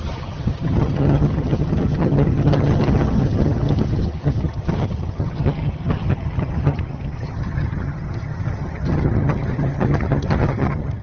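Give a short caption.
Strong gusting wind blasting the phone's microphone, over storm waves surging and breaking across a concrete breakwall that the sea has risen above.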